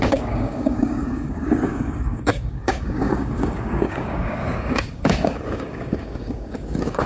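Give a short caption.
Skateboard wheels rolling over concrete.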